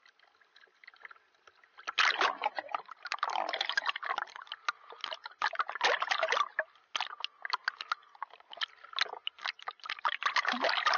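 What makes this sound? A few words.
water splashing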